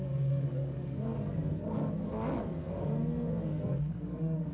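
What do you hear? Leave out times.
Racing jet ski engines running hard offshore, their pitch rising and falling as they speed along and turn.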